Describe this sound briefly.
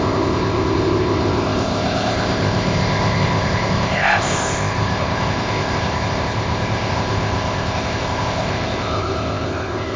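Onan RV generator cranking and catching.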